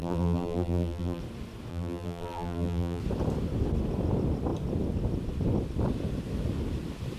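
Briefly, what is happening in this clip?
Heavy wind gusting against the microphone.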